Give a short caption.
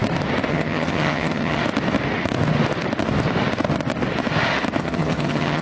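Aerial fireworks display.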